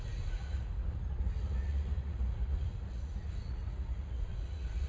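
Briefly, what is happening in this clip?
Loaded coal cars of a freight train rolling past: a steady low rumble of steel wheels on rail.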